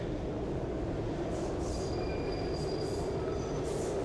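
A subway train running through the station: a loud, steady rumble, with thin high wheel squeals coming in from about two seconds in.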